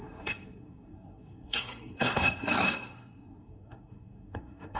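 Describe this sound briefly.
Kitchen handling sounds.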